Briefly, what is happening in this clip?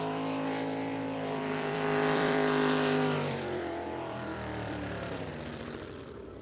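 Jet sprint boat's engine running flat out through a twisting course.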